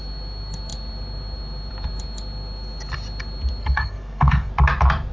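Keystrokes on a computer keyboard: a few scattered light clicks at first, then a quick flurry of louder key presses from about three and a half seconds in.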